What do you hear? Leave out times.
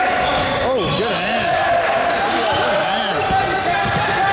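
Basketball game in play: the ball bouncing repeatedly on the gym floor amid players' indistinct voices, echoing in a large hall.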